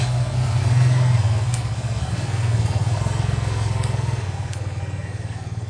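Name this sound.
engine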